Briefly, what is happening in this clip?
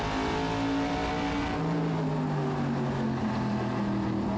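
SK Modified race car's small-block V8 heard from inside the cockpit at racing speed.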